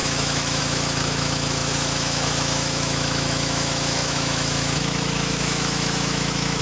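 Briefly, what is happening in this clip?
Pressure washer running steadily while spraying water through a 15-degree tip onto a painted metal garage door: a constant motor drone under the hiss of the spray.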